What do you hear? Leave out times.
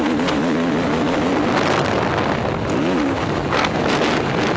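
Motocross bike engine revving up and down hard through the turns, its pitch rising and falling again and again, over a heavy rush of wind on a helmet-mounted microphone.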